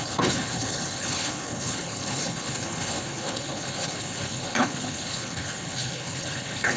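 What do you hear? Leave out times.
Minced meat and onions frying in oil in a stainless pan with a steady sizzle, while a plastic spoon breaks up and stirs the meat, knocking and scraping against the pan in frequent sharp taps.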